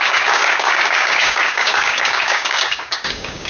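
Audience applauding, many close-packed hand claps that stop abruptly about two and a half seconds in.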